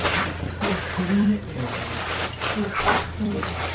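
Soft, wordless murmurs and hums from a quiet voice, a few short low sounds scattered through, with brief light splashes of water in the birth pool.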